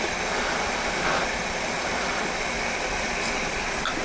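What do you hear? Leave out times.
Steady hiss of pans simmering and boiling on a kitchen hob: a red-wine sauce reducing and vegetables boiling. There are a couple of faint light ticks.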